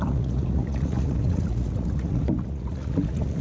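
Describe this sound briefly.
Wind rumbling steadily on the microphone, with small splashes and drips from a kayak paddle dipping into the water on each stroke.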